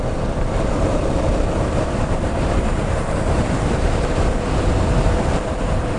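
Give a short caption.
Yezdi Scrambler motorcycle running steadily under way, its engine note mixed with wind and road rumble.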